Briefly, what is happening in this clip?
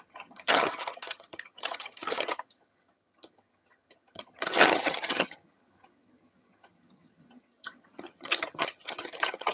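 Person chewing a jelly bean close to the microphone: clusters of wet clicks and mouth smacks, coming and going in bursts.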